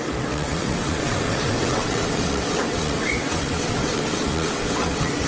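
Stronghold S9X coffee roaster running mid-roast, a 4 kg batch of beans tumbling in its drum with the blower on: a steady, rhythmic mechanical rumble with a few faint clicks. The beans are still green, in the drying phase of the roast.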